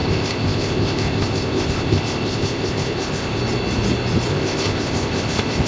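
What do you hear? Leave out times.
Small hand pump with a needle valve inflating a rubber basketball, its handle worked back and forth in repeated strokes, over a steady low hum.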